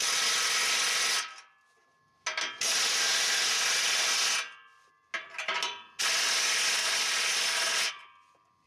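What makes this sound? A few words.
impact wrench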